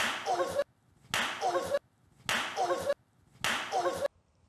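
The same short sound replayed four times with silence between: a sudden slap-like hit followed by a brief vocal cry, each lasting under a second.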